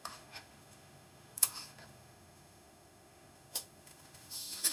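A few light clinks and knocks of a serving spoon against a cooking pot as beans are scooped out, one sharper knock about one and a half seconds in.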